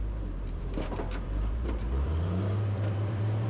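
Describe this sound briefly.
Large diesel engine of heavy logging equipment throttling up and down in cycles.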